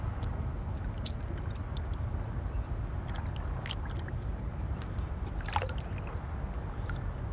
I had to have my H4n right on the edge of the rocks to get a good signal which was pretty scary but I really happy with this recording.
23 October 2011